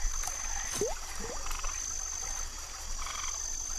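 Iberian water frogs croaking from a pond in a few short bouts, over a steady high-pitched tone.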